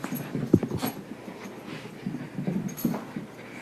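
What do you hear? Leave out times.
A beagle and a small dog play-fighting: panting and scuffling, broken by about five sharp clicks.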